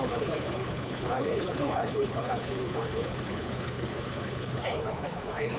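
Indistinct voices talking over a steady low engine hum, like an idling vehicle; the hum cuts out about four and a half seconds in.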